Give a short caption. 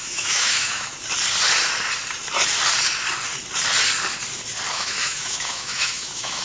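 Steel float scraping across a fresh cement plaster finishing coat in a steady run of short strokes, smoothing the surface.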